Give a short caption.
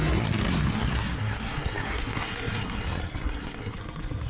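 Propeller aircraft engine droning under a rush of air noise, slowly fading away.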